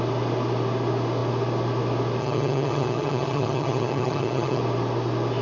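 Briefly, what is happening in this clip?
Steady machine hum, even and unchanging, like a room's exhaust fan or appliance motor.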